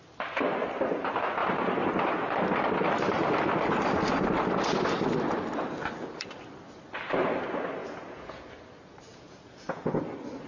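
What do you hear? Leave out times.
Heavy gunfire.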